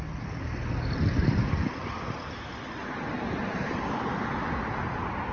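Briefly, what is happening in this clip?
Road traffic on a multi-lane street: a steady rush of tyre and engine noise from passing cars.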